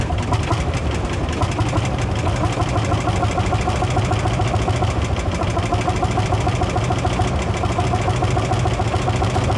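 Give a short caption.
Lanz Bulldog tractor's single-cylinder two-stroke hot-bulb engine idling with a steady, even beat.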